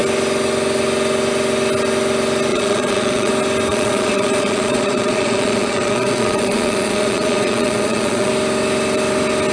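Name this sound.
drone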